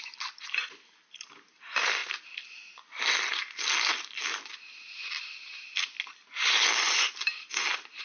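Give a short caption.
Eating a plate of bún bò Nam Bộ with chopsticks.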